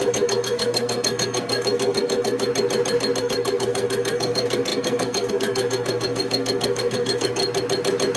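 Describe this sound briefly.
Milling machine running steadily while its cutter machines an aluminum part, making a fast, even pulsing sound over a constant tone.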